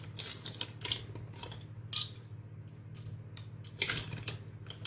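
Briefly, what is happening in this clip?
Light rustles, taps and clicks of hands working in a baking tin and sprinkling grated cheese over pav buns.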